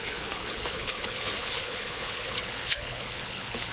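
Steady background noise of a vehicle running, picked up by a police body-worn camera, with rustling and a few light clicks as a seat belt is handled; the sharpest click comes about three seconds in.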